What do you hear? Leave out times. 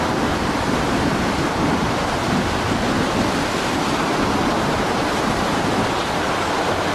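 Silence.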